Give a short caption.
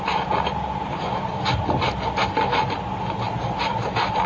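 Scissors snipping through a glitter craft-foam sheet: a run of faint, irregular short clicks, over a faint steady hum.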